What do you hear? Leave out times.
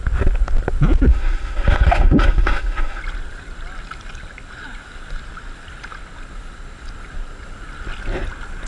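Seawater sloshing and splashing around a camera held at the surface while paddling a surfboard.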